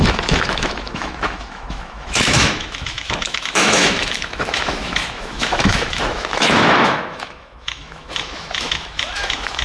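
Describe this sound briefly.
Airsoft gunfire during close-quarters play.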